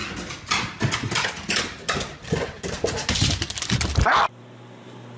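A dog's claws clattering on a hardwood floor as it runs up in quick irregular steps, ending in a loud thump about four seconds in.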